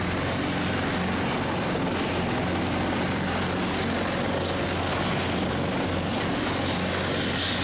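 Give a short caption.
Military helicopter turbines and rotors at close range, a Navy SA365 Dauphin hovering low beside an H225M Caracal, making a loud, steady rush over a low hum.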